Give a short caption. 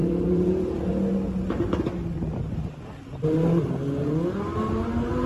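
A vehicle engine running loud with a steady drone that climbs slowly in pitch.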